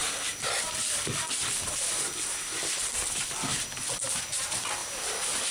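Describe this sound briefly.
A St. Bernard and a miniature dachshund puppy at rough play over a stuffed toy.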